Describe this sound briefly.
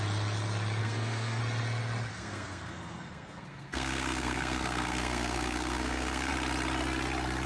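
A motor running with a steady low drone.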